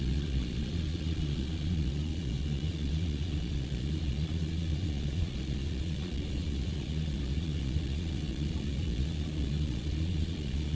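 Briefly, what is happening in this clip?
Steady cabin noise of an Airbus A320neo (A320-271N): a deep, even rumble of engines and airflow with a thin, steady hiss above it, unchanging throughout.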